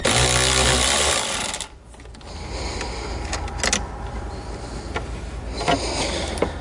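Cordless ratchet with a 13 mm socket running for about two seconds, spinning the nut off the top of the car battery's terminal, followed by a few light clicks as the loosened terminal is handled.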